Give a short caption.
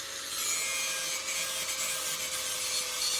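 Electric grinder running with a steady whine while a knife blade is held against the wheel, giving a continuous hissing grind.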